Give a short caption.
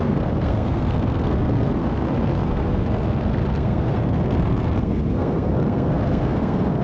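Motorcycle riding at speed, heard from the rider: steady wind noise over the microphone with the engine running underneath.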